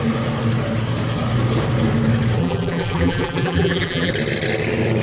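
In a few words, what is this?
car engine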